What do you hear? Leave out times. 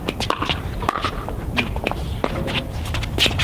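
Pickleball rally.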